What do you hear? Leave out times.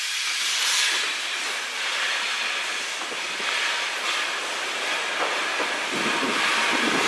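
Cars of a CN train rolling past, steel wheels hissing on the rails with a few faint clicks.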